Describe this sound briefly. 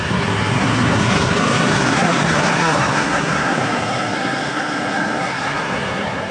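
A motor vehicle passing close by on the street.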